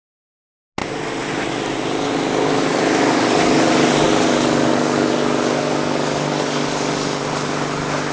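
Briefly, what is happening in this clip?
Hot air balloon's propane burner firing in a loud, steady roar with a low hum.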